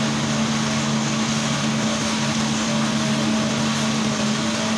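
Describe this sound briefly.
Self-loading concrete mixer's engine running at a steady, constant drone while its drum turns and discharges concrete down the chute.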